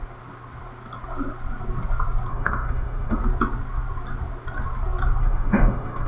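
Typing on a computer keyboard: a quick, irregular run of key clicks that starts about a second in.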